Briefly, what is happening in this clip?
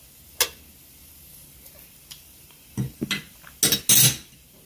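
Kitchenware clinking.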